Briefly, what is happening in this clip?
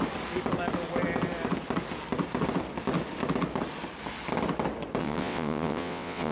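Aerial fireworks shells bursting over and over in quick succession, a dense, unbroken run of bangs and crackles.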